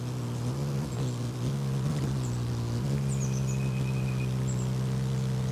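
An engine running steadily with a low hum whose pitch wavers at first, then settles about halfway through. Faint high bird chirps are heard over it.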